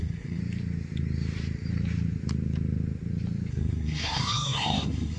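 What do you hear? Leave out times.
Scottish Fold mother cat purring steadily in slow, even pulses.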